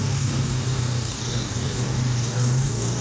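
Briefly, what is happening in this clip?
Outdoor road traffic: a steady low engine rumble with an even background hiss.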